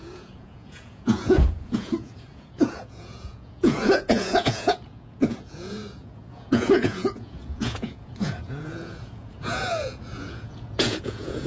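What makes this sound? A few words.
cough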